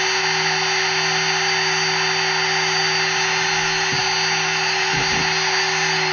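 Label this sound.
CNC spindle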